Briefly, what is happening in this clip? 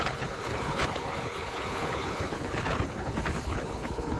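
Strong wind buffeting the microphone aboard a small fishing boat in rough seas, over water washing against the hull with a few sharper slaps and a faint steady hum.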